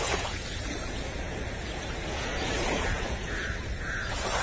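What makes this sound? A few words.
sea waves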